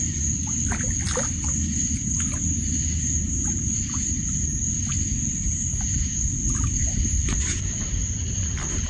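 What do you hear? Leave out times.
Outdoor night ambience: a steady, high-pitched whine at one unchanging pitch over a constant low rumble, with scattered small clicks and ticks.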